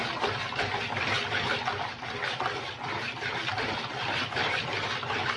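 Wire whisk beating a liquid egg, oil and sugar batter in a plastic bowl with rapid, rhythmic strokes, mixing until the sugar dissolves.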